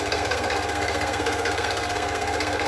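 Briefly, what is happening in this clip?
Super 8 film projector running: a steady motor whir with a fast, even mechanical chatter from the film drive.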